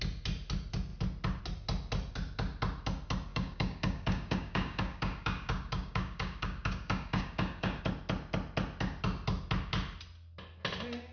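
Small hammer tapping thin 28-gauge tin sheet over a form in a bench vise, bending the lip of a soldered tin sleeve, in a fast, even run of about five blows a second. The tapping stops about ten seconds in, followed by one sharp click.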